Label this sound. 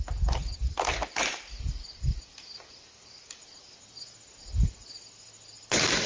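suppressed rifle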